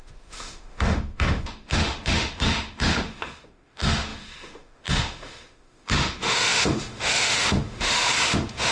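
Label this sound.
wood knocking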